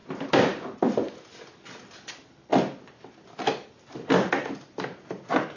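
Plastic side shroud of a snowmobile being popped off: a string of sharp plastic knocks and clacks, about eight in all, as its clips let go and the panel is worked free and lifted away.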